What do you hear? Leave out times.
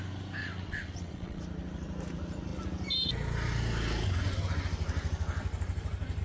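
A motorbike engine idling close by with an even, rapid putter.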